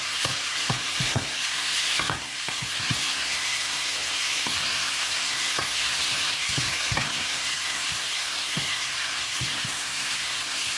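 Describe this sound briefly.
Marinated beef cubes sizzling hard in beef tallow in a frying pan over high heat, a steady hiss. A wooden spoon stirs them.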